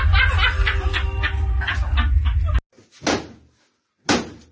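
Laughter and excited voices over a low hum, cut off abruptly about three seconds in. Then two sharp knocks about a second apart as a long pole strikes an old CRT television, knocked on to fix it.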